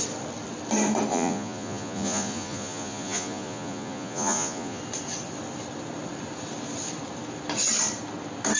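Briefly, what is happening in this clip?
Metal spatula scraping and knocking against an iron kadhai as cooked beans are scooped out, in irregular separate strokes.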